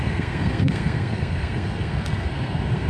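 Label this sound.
freight train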